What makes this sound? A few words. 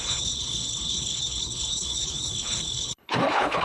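electric motor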